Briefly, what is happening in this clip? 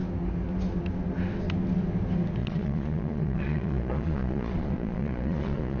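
A steady, low rumbling drone with a held low tone running under it, and a few faint short ticks and swishes above.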